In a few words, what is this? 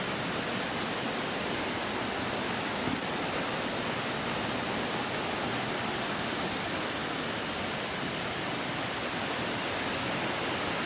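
waterfall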